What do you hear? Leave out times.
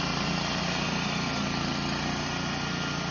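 Small gasoline engine of a walk-behind mower running steadily under load as it cuts through tall, dense weeds. It slowly grows quieter as the mower moves farther away.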